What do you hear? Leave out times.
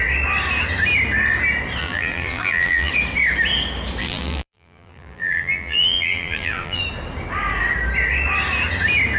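Many short bird chirps and twitters over a low rumble, laid on as a loop.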